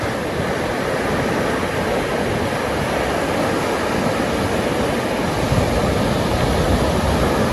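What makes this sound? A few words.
ocean waves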